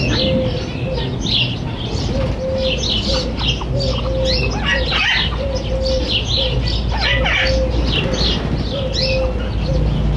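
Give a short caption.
Wood duck ducklings peeping: a steady stream of short, high chirps.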